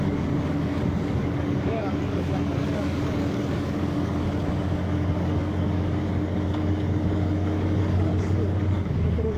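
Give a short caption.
Motorcycle engine running steadily while riding at a constant speed: a continuous low hum, its note shifting only slightly now and then.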